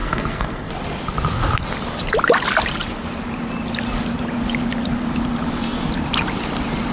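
Shallow creek water splashing and lapping around a hand as a rainbow trout is released, with a few sharp splashes about one and a half to two and a half seconds in. A faint steady hum runs underneath from about one and a half seconds in.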